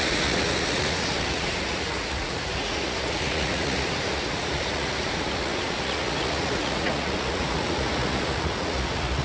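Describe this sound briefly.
Pacific Ocean surf.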